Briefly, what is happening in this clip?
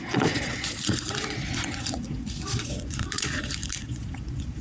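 Tissue paper crinkling and rustling in the hands while being bunched and wrapped with rubber bands: irregular crackles with scattered sharp clicks.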